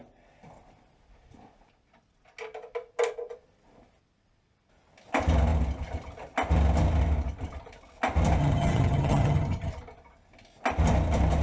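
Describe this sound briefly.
Cold 1990 Arctic Cat Jag snowmobile's two-stroke engine being started.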